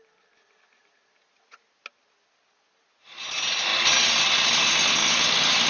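Two short clicks, then an angle grinder's cut-off disc starts cutting through a square metal tube: a loud, steady, harsh hiss of abrasive on steel that drops to a lower level about a second before the end.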